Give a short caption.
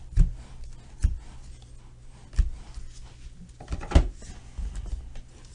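Sports trading cards being handled and sorted on a table: faint sliding and rubbing of the cards, with several soft knocks as cards and plastic card holders are set down, over a low steady hum.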